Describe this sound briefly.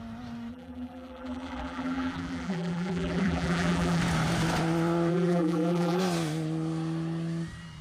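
A rally car's engine revving hard as it comes up and passes close.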